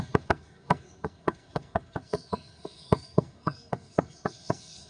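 A rapid, slightly uneven run of sharp knocks, about four a second, stopping about five seconds in.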